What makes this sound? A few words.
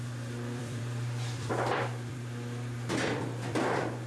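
food mixer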